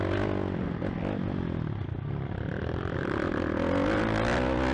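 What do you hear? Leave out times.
YCF pit bike's single-cylinder four-stroke engine being ridden hard, its revs rising and falling again and again through throttle and gear changes. Short knocks and clatter come from the bike over the bumps.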